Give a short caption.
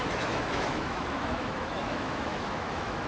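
Steady noise of road traffic, cars and vans, passing close by on a city bridge's roadway.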